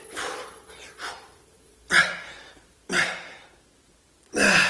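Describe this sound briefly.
A man breathing hard from exertion during a set of chest exercises.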